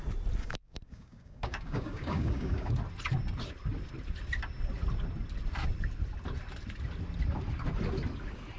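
Wind buffeting the camera microphone on a drifting open boat, mostly a low rumbling noise, with scattered knocks from gear and feet on the deck. The sound drops away abruptly for nearly a second just after the start.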